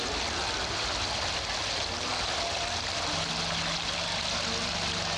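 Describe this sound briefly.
Water of a small handmade model waterfall splashing steadily down onto pebbles into its pool, with a low steady hum underneath.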